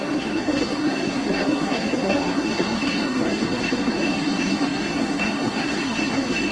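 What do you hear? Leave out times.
O-gauge model steam locomotive running on three-rail track with a steady rumble of wheels.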